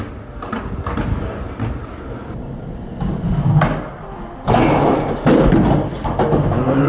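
Skateboard hitting concrete as a skater bails a trick down a stair set. There is a sharp crack about three and a half seconds in, then two loud slams and clattering about a second apart as the board and rider hit the ground.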